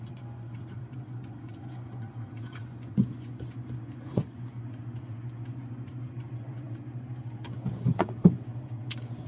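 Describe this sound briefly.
Scattered clicks and light knocks of hands handling fiber cable at a fiber optic splice closure. A steady low mechanical hum runs underneath throughout.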